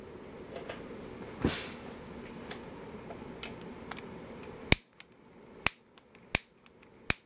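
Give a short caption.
Piezo grill ignitor being pressed over and over, each press a sharp snap as its spark discharges into a multimeter test lead.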